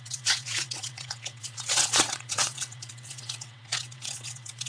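A trading-card pack's wrapper being torn open and crinkled by hand, with irregular crackles that come thickest about two seconds in.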